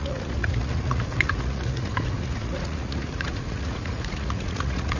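Steady heavy rain with scattered drops splashing, over a low steady rumble, as rainwater runs out through a drain hole at the foot of a concrete block wall.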